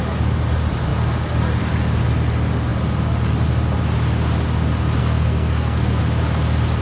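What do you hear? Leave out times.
Tour boat's engine running steadily, a deep, even drone, with the wash of choppy river water.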